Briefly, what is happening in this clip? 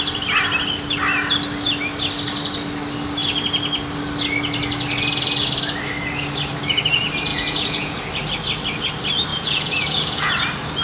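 Several birds chirping and singing, with quick repeated chirps and trills. A faint steady hum comes and goes in the background.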